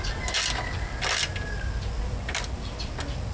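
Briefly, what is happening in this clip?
Ratcheting screwdriver clicking as a screw is tightened.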